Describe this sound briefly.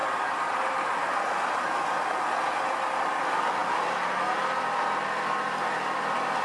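Tractor engine running steadily under way.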